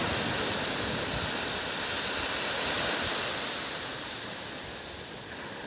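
Sea surf washing up the beach, with wind rumbling on the microphone. The wash fades over a few seconds and swells again near the end.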